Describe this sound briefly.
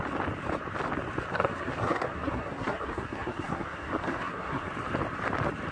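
Wind rushing over the microphone of a camera riding on a moving bicycle, a steady noise with small gusts.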